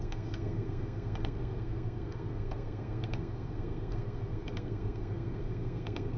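Computer mouse clicking: sharp clicks every second or so, often in quick pairs, as a web page's randomize button is clicked over and over. A steady low hum runs underneath.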